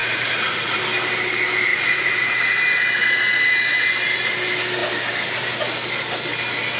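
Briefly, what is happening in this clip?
Band saw running and cutting through a thick pine board as it is fed and turned along a curved line: a steady motor hum under the continuous noise of the blade in the wood.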